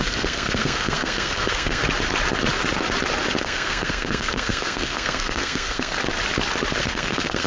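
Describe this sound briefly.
Steady rain falling through the trees onto the leaf-covered forest floor.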